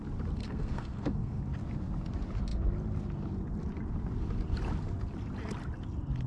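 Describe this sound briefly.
Pedal-drive kayak under way as it is pedalled, with a steady low drone of the drive and water along the hull. A few sharp knocks stand out.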